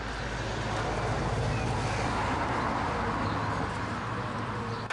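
Steady low rumble with a hiss that swells in the middle and eases off, cutting off abruptly near the end.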